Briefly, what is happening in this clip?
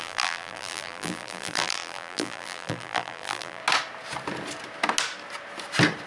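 Plastic snap clips of a laptop palmrest clicking into place one after another, as the cover is pressed down around its edges.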